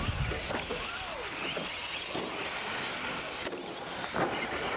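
Electric 1/10-scale 4WD short course RC trucks racing on a dirt track: their motors whine in short glides that rise and fall with the throttle, over a steady hiss.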